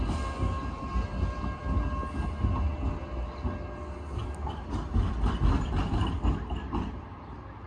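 Sheffield Supertram Siemens-Duewag tram passing on street track: a rumble with a steady high whine at first, then a run of quick clicks and squeaks from the wheels on the curved rails. It fades away near the end.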